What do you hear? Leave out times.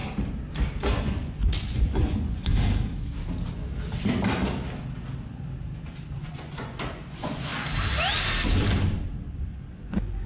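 Hand pop-rivet gun clicking and snapping as rivets are set through the ceiling's steel frame, with knocks of tool and metal handling.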